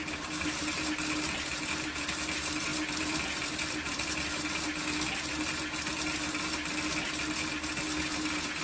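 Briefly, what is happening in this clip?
Large toolchanger 3D printer printing a Benchy at high speed: stepper motors whirring and buzzing in quick, ever-changing strokes as the print head darts back and forth, over a steady hum.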